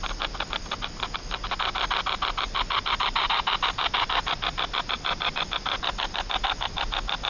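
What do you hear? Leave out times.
Spirit box app sweeping through a phone's speaker.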